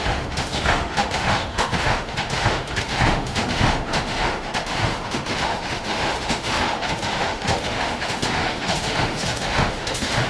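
Hoofbeats of an American Quarter Horse mare loping on sand arena footing, a steady repeated beat of dull hoof strikes.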